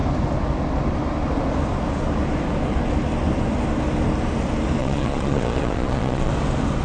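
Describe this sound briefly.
Passing container ship WAN HAI 288: a steady low engine drone with a constant hum under it, mixed with wind noise on the microphone.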